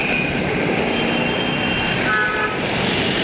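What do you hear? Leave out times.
Street traffic noise: a steady rumble and hiss of passing vehicles.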